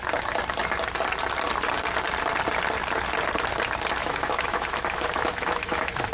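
Crowd applauding, many hands clapping in a dense patter that swells in the first second and thins out near the end.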